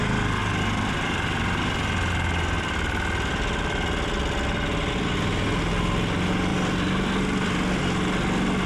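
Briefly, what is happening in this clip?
A vehicle engine running steadily as it drives, its note rising and falling slightly now and then.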